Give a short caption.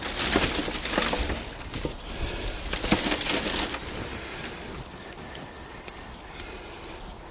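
Hands rummaging and scraping through potting compost, with irregular rustling stretches and a few sharp knocks.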